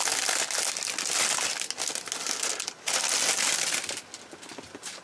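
Clear plastic bag crinkling and rustling as a plastic model-kit sprue is slid out of it, dying away about four seconds in.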